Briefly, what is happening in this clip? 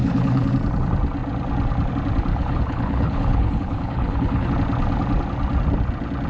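Mercury Optimax 200 HP two-stroke V6 outboard running steadily at cruising speed, with rushing wind and water noise as the bass boat runs across choppy water. A few brief sharp knocks from the hull hitting waves.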